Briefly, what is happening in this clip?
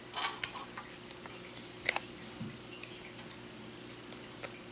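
Small, sharp clicks and snips from hand wire strippers stripping insulation off thin drone motor wires, about half a dozen spread irregularly.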